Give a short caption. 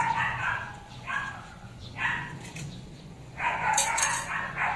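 Dogs barking repeatedly.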